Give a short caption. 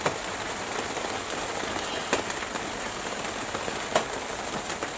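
Scattered light clicks and taps of a wooden stick working epoxy around the rim of a turned wooden box lid, over a steady background hiss.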